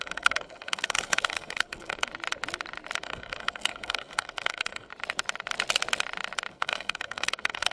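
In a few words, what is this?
bicycle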